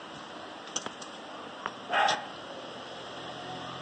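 Mostly quiet room with small clicks of die-cast toy cars being handled and set down on a wooden shelf: two faint ticks about a second in, then one sharp click, followed by a brief soft rustle.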